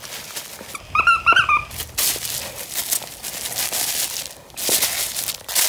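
A squeaky toy squeaks in a quick run of high, wavering squeaks about a second in, followed by rustling of bedsheets.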